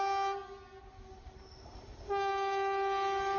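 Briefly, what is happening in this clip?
Passenger train horn sounding two long, steady blasts.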